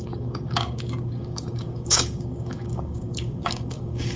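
Close-up chewing and sucking on adobo chicken feet, with a few sharp, wet mouth clicks spaced out over a steady low hum.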